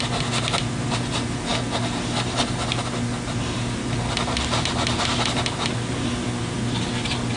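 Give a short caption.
Paintbrush scratching across a canvas in light, quick horizontal strokes, over a steady low hum.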